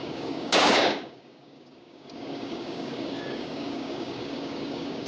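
Arex Rex Alpha 9mm pistol fired once about a second in, a sharp shot ringing off the indoor range walls, and a second shot right at the end. A steady low hum fills the pause between the two shots.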